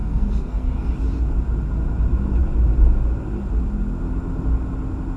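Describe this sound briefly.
Car running with a steady low rumble, heard from inside the cabin.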